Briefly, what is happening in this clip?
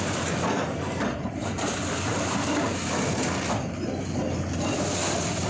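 Komatsu PC210 hydraulic excavators demolishing brick and concrete buildings: a steady diesel engine hum under a continuous crunching of masonry breaking and falling.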